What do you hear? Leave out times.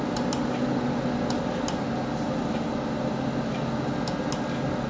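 Computer mouse buttons clicking, about a dozen clicks, mostly in quick pairs, over a steady low hum.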